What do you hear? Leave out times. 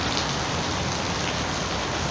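Heavy rain falling steadily: a dense, even hiss with scattered single drop hits.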